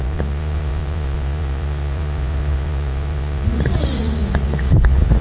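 Steady electrical mains hum in the microphone's audio line. About three and a half seconds in there is a short falling vocal sound, followed by a few light clicks and knocks.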